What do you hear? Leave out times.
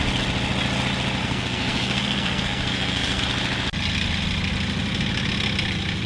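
Stuart M3A1 light tank's seven-cylinder radial engine running as the tank is driven, the engine note rising and falling with the throttle. The sound changes abruptly several times where short clips are joined.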